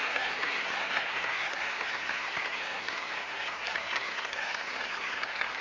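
Studio audience applauding steadily, easing off slightly toward the end.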